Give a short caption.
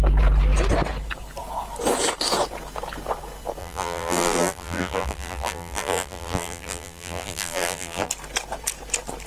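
Close-miked eating sounds: wet chewing, smacking and biting into braised chicken drumsticks, full of small clicks and crackles.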